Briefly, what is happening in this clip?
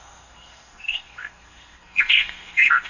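Small birds chirping in rapid trilled runs of short, high notes, phrase after phrase.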